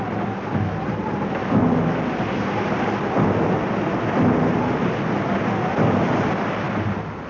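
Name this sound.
waves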